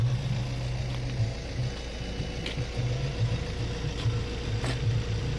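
Low, steady rumble of a running vehicle engine, with a faint steady hum and a few light clicks.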